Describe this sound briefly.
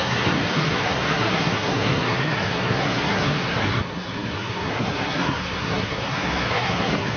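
Ocean surf washing in at the shoreline, with wind buffeting the camcorder microphone.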